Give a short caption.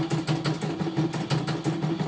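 CNY E900 computerized embroidery machine stitching a design: a fast, even run of needle strokes as the hoop carriage steps the fabric.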